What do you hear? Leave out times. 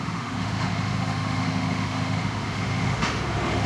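Komatsu PC78UU mini excavator's diesel engine running steadily as it digs and loads dirt into a dump truck, with a few short knocks of soil and bucket along the way.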